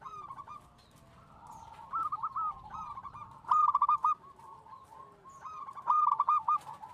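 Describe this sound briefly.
Local-strain zebra dove (perkutut) singing.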